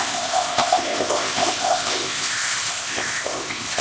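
Onion and spice paste sizzling in oil in a granite-coated kadai while a spatula stirs in freshly added chilli powder, salt and turmeric: a steady sizzle with irregular scraping strokes and a few light clicks of the spatula against the pan, about a second in and again near the end.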